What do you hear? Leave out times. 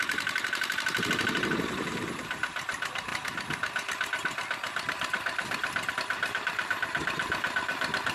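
Kubota ZT155 single-cylinder diesel engine of a two-wheel walking tractor running under load, with fast, even firing pulses.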